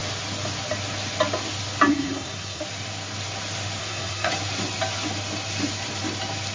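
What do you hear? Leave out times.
Mutton pieces sizzling in hot oil in a pot as they are browned, with a spatula stirring and scraping against the pot now and then, over a steady low hum.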